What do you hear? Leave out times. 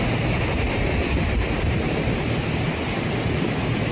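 Lake Ontario surf breaking steadily on a sand beach, with wind buffeting the microphone.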